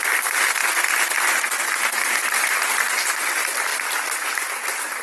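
Audience applauding, the clapping dying down toward the end.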